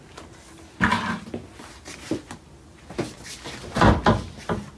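Scattered handling knocks and clicks in a small kitchen, with a short scrape about a second in and the loudest sharp knock about four seconds in.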